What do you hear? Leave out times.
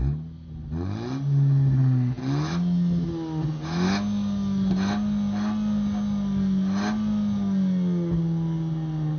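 Nissan Juke Nismo's 1.6-litre turbocharged four-cylinder, heard at the exhaust tip, revved while stationary.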